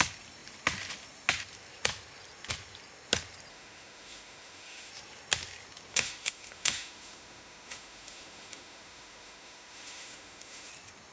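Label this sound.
knocks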